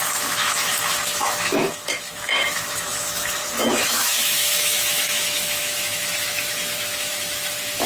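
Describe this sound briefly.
Marinated beef slices sizzling in hot oil with fried onions in an aluminium pot.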